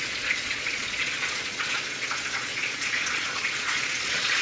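Chicken pieces deep-frying in a pan of hot oil: a steady sizzle with fine crackling throughout.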